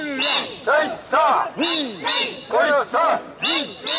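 A crowd of mikoshi bearers chanting in unison while carrying the shrine, a shouted call repeated in a steady rhythm about twice a second, each call rising and falling in pitch; this is the festival's 'wasshoi' carrying chant.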